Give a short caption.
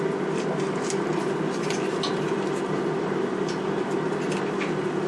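White peanut sauce simmering in a pan, with faint scattered pops over a steady low hum.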